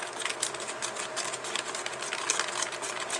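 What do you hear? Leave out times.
Small plastic spoon scraping and clicking against a plastic candy-kit tray as powdered candy mix and water are stirred into a paste: rapid, irregular small clicks.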